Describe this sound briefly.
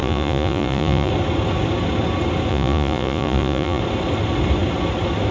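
JR West KiHa 120 series diesel railcar running: a steady low rumble of the engine and wheels on the rails, with a few constant tones over it.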